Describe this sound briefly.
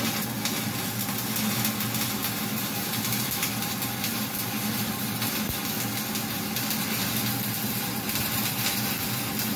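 Stick (manual metal arc) welding arc crackling and sizzling steadily as a final weld run is laid.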